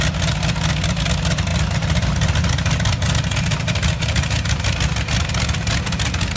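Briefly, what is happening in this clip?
A modified competition pulling tractor's engine being started for a warm-up: a starter whine rises in pitch and levels off.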